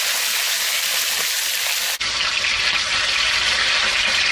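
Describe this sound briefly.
Whole fish frying in hot oil in a steel wok, with a steady sizzle. A wooden spatula stirs and turns them in the pan.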